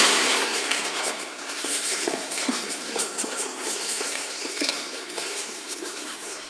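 Pen writing on newspaper crossword paper: faint, scattered scratching strokes. A soft rush of noise at the start fades over the first second or two.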